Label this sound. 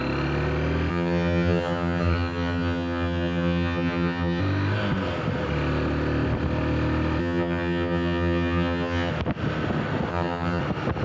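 motorcycle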